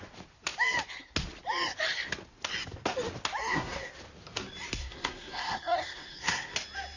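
A scuffle: sharp slaps and thuds, loudest in the first half, with short cries and gasps between them.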